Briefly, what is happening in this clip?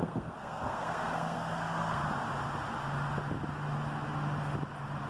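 Wind rumbling on a phone microphone, with a low droning hum that wavers slightly in pitch and a few soft knocks from the phone being handled.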